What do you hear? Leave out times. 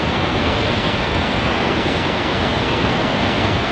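Steady roar of rushing water from flash-flooding streams and rain-fed waterfalls, even and unchanging throughout.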